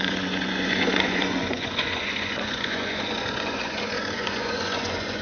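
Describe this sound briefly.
OO gauge model tank locomotive and wagon running along the track.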